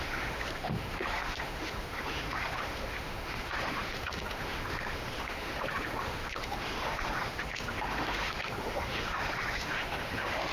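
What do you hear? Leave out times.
Small waves lapping and splashing against a kayak's hull on choppy water: a continuous run of small, irregular splashes.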